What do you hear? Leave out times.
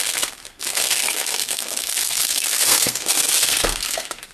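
Thick clear plastic film crinkling as it is peeled and pulled off a rolled canvas.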